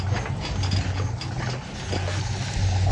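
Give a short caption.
Wooden stirring stick working stiff ugali in an aluminium pot: irregular knocks and scrapes against the pot.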